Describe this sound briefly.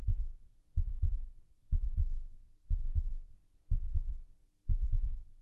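Heartbeat sound.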